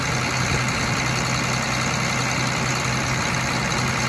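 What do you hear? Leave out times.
Allis-Chalmers 8070 tractor's six-cylinder diesel engine running loud and steady at a constant speed.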